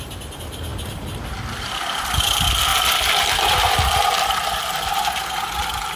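16mm-scale IP Engineering Jane live-steam locomotive running along garden railway track, growing louder as it passes close about two seconds in, then fading as it moves away. Low gusty wind rumble on the microphone underneath.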